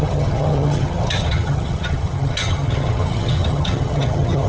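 Light, irregularly spaced metal clicks and ticks, about seven over a few seconds, as nuts are started by hand on the bolts holding an STI R180 rear differential in place.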